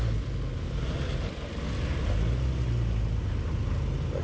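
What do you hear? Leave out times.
Off-road 4x4 engine running at low revs, its pitch rising and falling as the throttle is worked through the mud.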